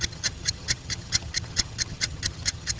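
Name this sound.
alarm clock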